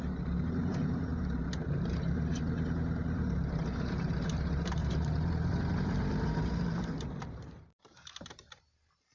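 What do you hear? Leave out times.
Car engine running while driving, heard from inside the cabin, its note climbing in stretches as the car gathers speed.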